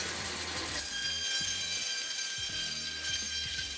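Butcher's band saw running as it splits a loin of pork: a rough cutting noise for about the first second, then a steady high whine over a low motor hum.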